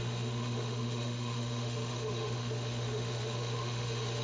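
A shop power tool or machine running steadily: a constant low hum under an even hiss, unchanging throughout.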